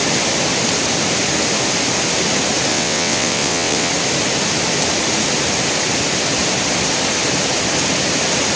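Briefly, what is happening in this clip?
Steady rushing of river water flowing over rocks, an even noise that never lets up.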